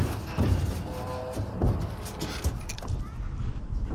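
A steady low wind rumble on the microphone with a few scattered knocks, as foals shift about inside a stock trailer.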